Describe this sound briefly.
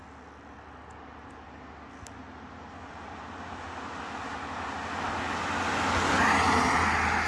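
Advanced life support response truck driving past.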